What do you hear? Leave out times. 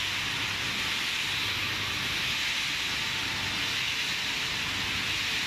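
Hard-plastic washing line running: a steady, loud machine hiss of motors, conveyors and washing units, with a low hum underneath.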